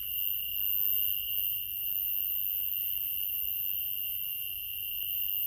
Geiselsteller - Large Conehead
piercing stridulation sounds inside national park neusiedler see. 2 omni mics in olson wing array